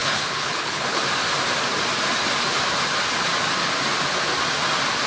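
Steady rushing noise, even and unbroken, with no distinct events in it.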